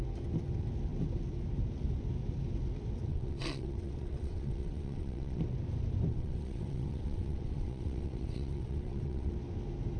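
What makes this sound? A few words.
car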